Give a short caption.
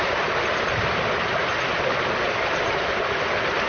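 Steady rushing of a river's flowing water, running in a strong current.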